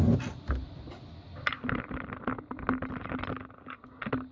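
Portafilter being locked into the group head of a DeLonghi EC850M espresso machine to test a newly fitted group gasket: a muffled handling thump at the start, then a run of short metal scrapes and clicks as it is twisted tight against the gasket.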